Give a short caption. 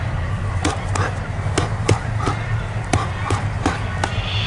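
Boxing gloves landing punches in a partner drill: a string of about nine sharp slaps at irregular intervals, some coming in quick pairs.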